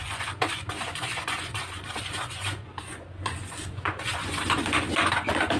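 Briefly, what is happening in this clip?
Steel spoon beating thick malpua batter in a stainless steel bowl.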